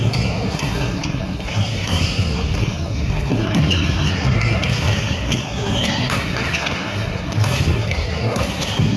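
Badminton rally on an indoor court: sharp racket hits on the shuttlecock and short, high squeaks of court shoes on the wooden gym floor, echoing in the large hall.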